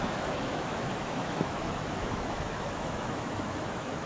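Rushing water of a mountain stream: a steady, even hiss. A single light tap sounds about one and a half seconds in.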